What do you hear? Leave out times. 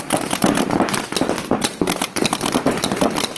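Paintball markers firing in rapid, irregular volleys, many sharp pops overlapping.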